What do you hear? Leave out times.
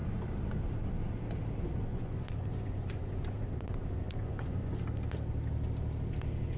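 Vehicle engine and road noise heard from inside the cab while driving, a steady low drone.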